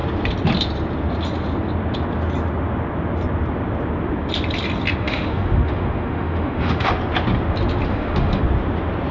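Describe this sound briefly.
A bunch of keys jingling and clicking in a few short clusters as they are handled and worked into a door lock, over a faint steady room hum.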